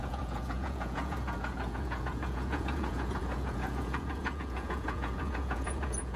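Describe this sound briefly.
Diesel engine of a Komatsu D20P crawler bulldozer running steadily.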